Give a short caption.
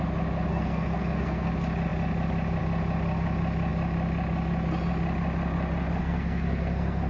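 Pickup truck engine idling steadily, a low, even hum.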